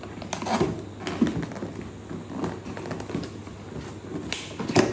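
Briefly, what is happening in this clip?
Cardboard packaging of a camera box being handled.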